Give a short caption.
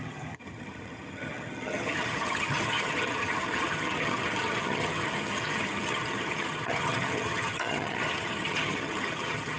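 Chicken curry sizzling and bubbling in an open nonstick pan while a spoon stirs it, with scattered clicks and scrapes of the spoon against the pan; the cooking water has mostly boiled down.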